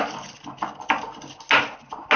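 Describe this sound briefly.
Stone pestle pounding roasted gram and fenugreek in a small stone mortar, crushing them to powder.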